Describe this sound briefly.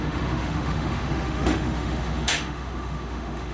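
Carpathian SM 110 manual band sawmill running, its 11 kW electric motor and band blade making a steady mechanical din.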